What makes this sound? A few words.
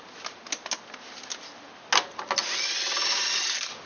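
impact wrench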